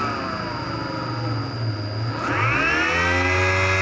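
Small homemade outrunner brushless DC motor spinning on its DIY controller, giving a whine that falls in pitch as it slows over the first two seconds. About halfway through it speeds up sharply and holds a high whine. A steady low hum runs underneath.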